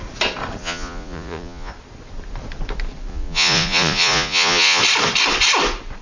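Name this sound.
air wrench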